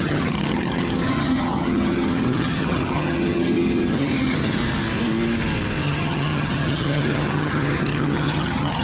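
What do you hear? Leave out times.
Dirt bike engine racing round a motocross track, its pitch climbing and dropping again and again with the throttle and gear changes.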